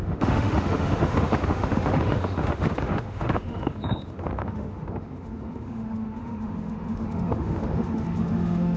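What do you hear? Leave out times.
Inside the cabin of a 2018 BMW M2 driven hard on a race track: its turbocharged inline-six engine running at around 4,000–4,700 rpm, the engine note rising and falling with acceleration, braking and corners, over loud road and wind noise.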